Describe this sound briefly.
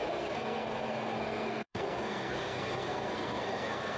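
Alstom Metropolis metro train running through a tunnel, heard from inside the passenger car: a steady rolling rumble with a faint steady whine.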